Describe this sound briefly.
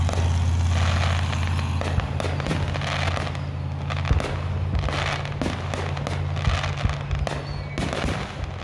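Aerial fireworks bursting and crackling.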